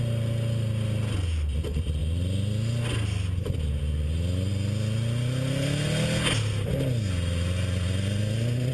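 Subaru WRX's turbocharged flat-four engine revving hard under load, the revs climbing, dropping sharply and climbing again about three times as the car is thrown around on snow. There are a few short knocks near the points where the revs fall.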